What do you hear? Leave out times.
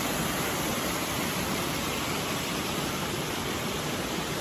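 Steady rush of a small creek waterfall cascading over rock ledges.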